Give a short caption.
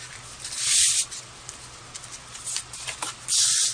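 Cardstock being slid and handled on a craft mat: about half a dozen short, papery swishes with quiet gaps between them.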